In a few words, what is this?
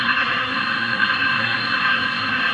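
underwater scooter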